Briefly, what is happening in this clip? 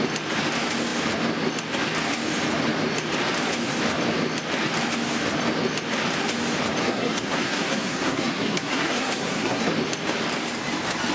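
Sheet-fed offset printing press running.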